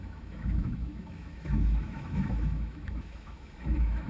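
Low, uneven rumble of wind buffeting the microphone and water moving around a small open boat, swelling and easing every second or so.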